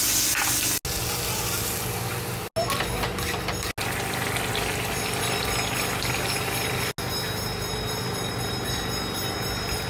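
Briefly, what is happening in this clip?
Masala and soya chunks sizzling in oil in an iron kadhai.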